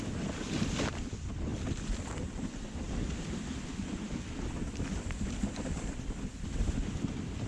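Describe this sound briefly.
Wind buffeting the microphone in a steady low rumble, over the rushing hiss of a dog-drawn sled sliding through snow.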